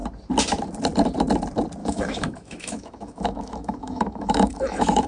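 Metal flex cable rattling and clicking in short, irregular bursts as its spiral steel armour is handled and gripped with pliers.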